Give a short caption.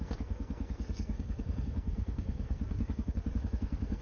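Dual-sport motorcycle engine running steadily under way, with a rapid firing pulse.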